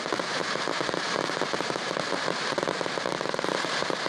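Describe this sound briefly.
Aerial fireworks going off in a dense, rapid barrage of crackling pops and bangs.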